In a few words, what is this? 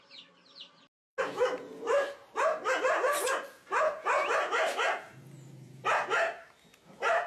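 dog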